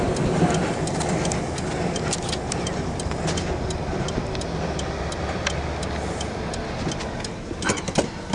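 Steady rumble of heavy road traffic, the trucks hauling an oversize mining truck on the highway, slowly fading. A few sharp knocks about seven and a half to eight and a half seconds in.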